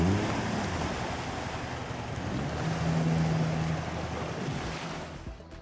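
Jet boat's outboard motor running at speed on a river, amid a steady rush of water and wind. The engine's pitch rises near the start and it holds a steady note midway. The whole sound dies away near the end.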